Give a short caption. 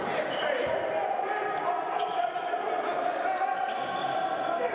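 Basketball game on a hardwood gym floor: the ball dribbling and bouncing, with short high sneaker squeaks and players' and spectators' voices. Everything echoes in the hall.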